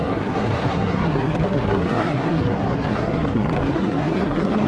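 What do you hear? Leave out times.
Steady, very loud rush of wind and road noise from a car driving at freeway speed, the wind hitting the camera microphone.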